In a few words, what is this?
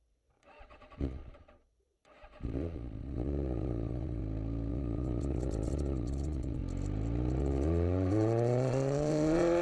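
motorcycle engine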